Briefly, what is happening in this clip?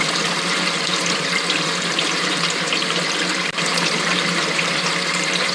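Water trickling and splashing steadily down through the filter media into an aquarium sump, with scattered sharper drips.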